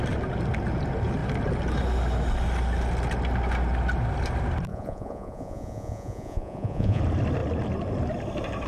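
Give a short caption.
Underwater sound from a diver's camera.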